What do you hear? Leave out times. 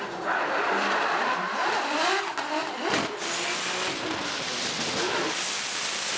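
A performance car's engine revving up and down over and over, with tyres squealing under hard driving such as drifting.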